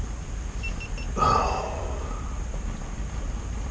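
A man's frustrated sigh, one short breathy exhale about one and a half seconds in, over a steady low hum.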